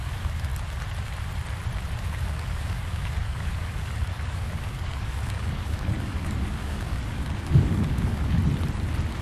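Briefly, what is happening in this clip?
Steady rain falling, with low rolls of thunder.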